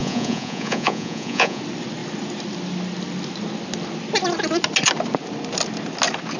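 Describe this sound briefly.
Hand tools clinking and clicking against the metal cooler-line clamp and fittings as its bolt is done up.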